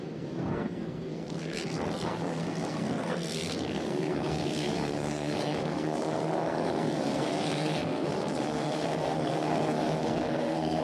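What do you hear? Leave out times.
Several 150cc racing kart engines running at high revs, the pitch sweeping up and down as the karts accelerate, lift off for the corners and pass by.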